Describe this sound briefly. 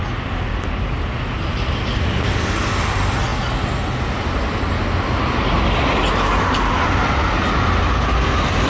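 Road traffic.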